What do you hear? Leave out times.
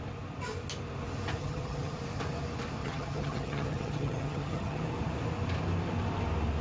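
A fan running with a steady low rumble and a faint hum.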